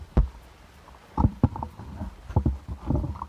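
Irregular low thumps and rumble of handling noise on the camera microphone as it is moved down to the waterline, with water sloshing against shoreline rocks.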